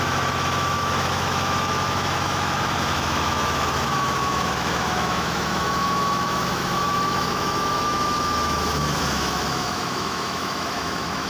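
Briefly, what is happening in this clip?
Tractor engine running steadily while driving a thresher as bundles of crop straw are fed in: a constant low engine hum with a high whine that wavers slightly in pitch.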